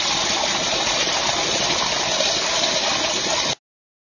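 Steady rushing outdoor background noise with no distinct events, cutting off abruptly to silence near the end.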